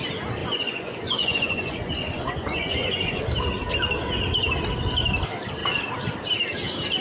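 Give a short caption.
Background birds chirping.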